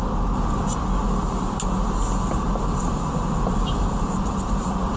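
Steady low rumble of engine and road noise heard inside a moving car's cabin, with a few faint light ticks; the sharpest comes a little over one and a half seconds in.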